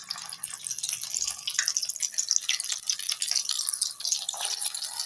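Egg-and-flour-battered potato fries sizzling and crackling in hot oil in a wok as more strips are dropped in one by one; the crackle grows louder over the first couple of seconds.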